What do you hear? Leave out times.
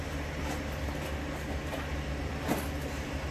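Steady low drone of an idling engine.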